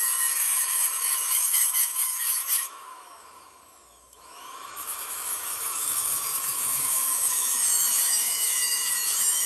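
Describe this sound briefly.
Small electric angle grinder with a cut-off wheel cutting into a brass lock plate held in a vise.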